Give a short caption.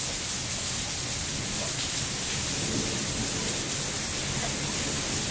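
Steady heavy rain falling, an even hiss.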